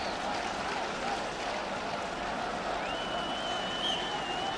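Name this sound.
crowd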